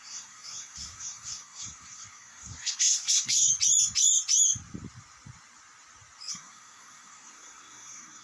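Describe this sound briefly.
Caged grey-cheeked bulbul (cucak jenggot) calling.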